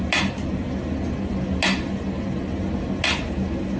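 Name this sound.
metronome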